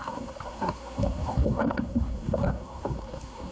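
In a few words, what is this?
water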